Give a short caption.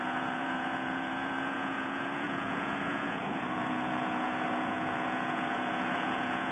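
CFMoto CL-X 700's parallel-twin engine running at an even pitch in fifth gear.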